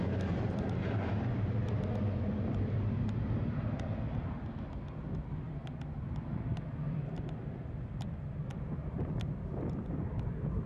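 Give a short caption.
Boeing 737-800's twin CFM56-7B turbofan engines at takeoff thrust as the jet climbs away.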